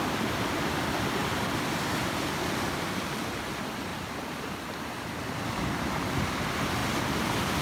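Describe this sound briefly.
Ocean surf washing over a cobble beach, the rounded stones rolling and clattering as the waves rush in and draw back. The rush swells and eases slowly from wave to wave.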